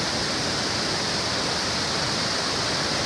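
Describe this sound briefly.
Steady rush of river water over rapids, an even roar that grows slowly louder.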